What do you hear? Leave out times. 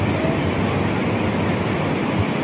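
Ocean surf: waves breaking and foamy water washing up the sand, a steady rushing wash.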